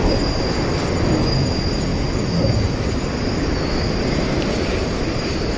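Crickets chirping: a thin, high, steady trill that swells and fades, over a low rumble.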